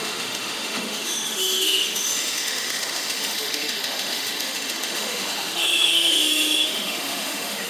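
Several people talking at once over the steady din of busy street traffic, with a brief louder, higher sound about six seconds in.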